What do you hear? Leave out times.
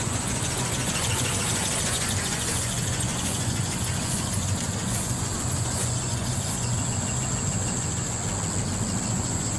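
Small electric ornithopter flying overhead, its brushless motor and flapping gearbox giving a faint steady whine over a low rumble.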